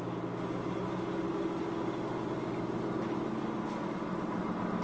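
Steady mechanical hum with hiss, several low tones held level throughout, with a few faint ticks near the end.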